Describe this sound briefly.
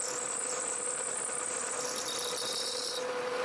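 Milling machine running a 3/8-inch end mill through a cast aluminium vise jaw on a finishing pass, a steady whine over the noise of the cut.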